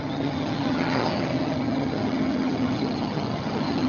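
Concrete mixer truck's engine running as the truck drives along the road: a loud, steady drone with a held low tone.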